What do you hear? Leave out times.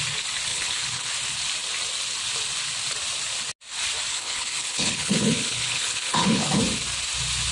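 Pork, shrimp and squid sizzling steadily in hot oil in a wok as they are stir-fried with a metal ladle.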